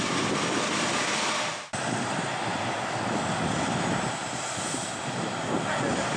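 Boeing 757 jet engines running at taxi power, a steady noise spread from low to high pitch. It breaks off for a moment about one and a half seconds in, then continues a little quieter.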